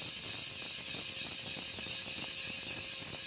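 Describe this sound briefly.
Jig grinder's high-speed spindle grinding inside a bore in a die plate, a steady high-pitched whine and hiss. The hole is being reground to correct its ovality and centre distance.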